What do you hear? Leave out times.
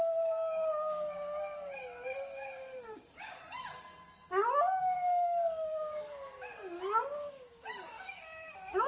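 Samoyed howling.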